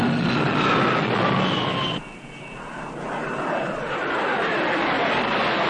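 Jet aircraft engines passing low on landing approach. A whine falls in pitch as the first jet goes by and breaks off abruptly about two seconds in, then another jet's noise builds up again.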